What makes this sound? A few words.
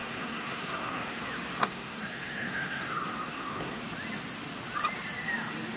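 animal calls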